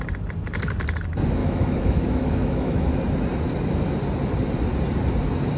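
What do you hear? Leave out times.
Outdoor ambience.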